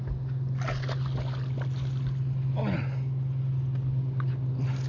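A steady low electric motor hum from the bass boat, with a few short splashes of water.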